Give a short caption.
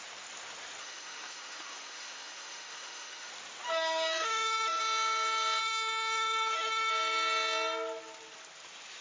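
Heavy rain hissing steadily.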